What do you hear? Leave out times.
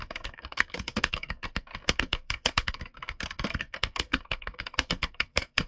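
Typing on a Gamakay TK75HE keyboard with magnetic Hall-effect switches.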